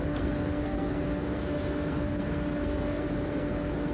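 Boat engine running steadily: a constant hum over a low rumble, unchanged throughout.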